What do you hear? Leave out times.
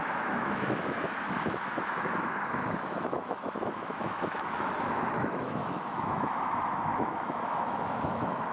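Jet airliner engines running with a steady rushing roar, while strong gusts of wind buffet the microphone with rapid low thumps.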